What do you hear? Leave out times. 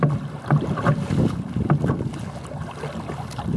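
Choppy water slapping and splashing against a kayak's hull, with irregular sharp splashes, under wind buffeting the microphone.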